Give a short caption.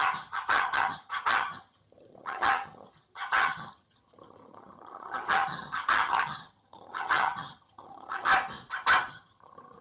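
A dog barking in quick runs of short, sharp barks, separated by quieter gaps.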